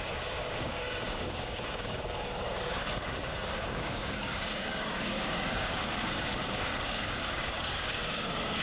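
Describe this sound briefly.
Helicopter taking off.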